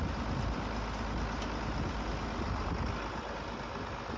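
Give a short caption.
John Deere 4010 tractor's six-cylinder engine running steadily.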